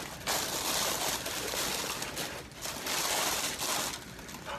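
Plastic cooking bags crinkling and rustling in irregular bursts as hands dig through seafood boil inside them.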